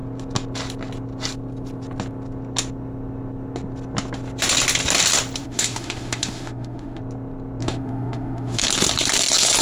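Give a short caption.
Plastic potato chip bag crinkling as hands handle it and pull it open.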